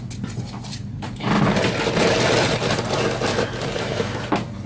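A clear plastic bath bomb mould handled in gloved hands: small plastic clicks and taps, with a louder rustle about one and a half seconds in as the glitter-dusted mould is tipped and turned, and a sharp click near the end.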